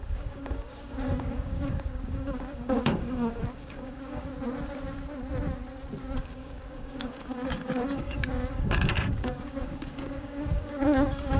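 Honeybees buzzing around an opened hive: a dense, steady hum whose pitch wavers slightly as bees pass close. A low rumble runs under it, heaviest about eight and a half seconds in.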